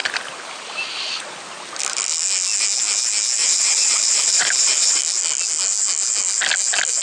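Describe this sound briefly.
Flowing spring-creek water lapping close by.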